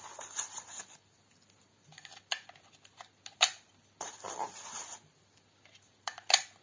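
A plastic wireless-earbud charging case being handled: brief rustling and a few sharp clicks as fingers work the earbuds in the open case, the loudest click near the end.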